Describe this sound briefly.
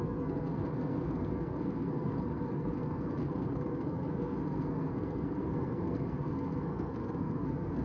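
Steady in-flight cabin noise inside an Airbus A320-200: engine drone and rushing airflow with a faint steady hum, unchanging throughout.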